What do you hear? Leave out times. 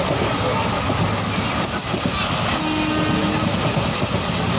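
Passenger train running at speed, heard from the coach window: a steady rumble and rattle of wheels on the rails with rushing air.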